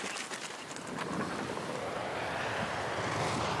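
Downhill racer's skis running over the hard-packed course at about 133 km/h: a rattle of ticks in the first second or so, then a steady hiss that grows louder as he closes on the course-side microphone.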